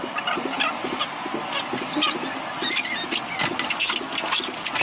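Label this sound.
scraping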